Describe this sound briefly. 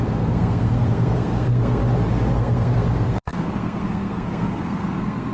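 Boat diesel engines running steadily at speed, mixed with rushing water and wind.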